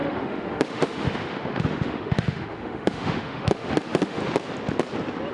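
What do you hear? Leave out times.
Aerial fireworks display: shells bursting in rapid succession, about twenty sharp bangs, some in quick clusters, over a continuous din.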